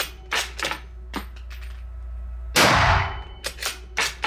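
Remington Model 700 bolt-action rifle in .308 Winchester fired once a little under three seconds in, the shot ringing on in a hard-walled indoor range. Before and after the shot come quick metallic clicks and clatter as the bolt is cycled and the spent case is ejected.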